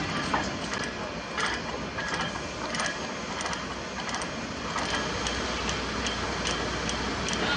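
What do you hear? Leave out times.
Heavy truck running, with a constant clatter of metal rattling and knocking.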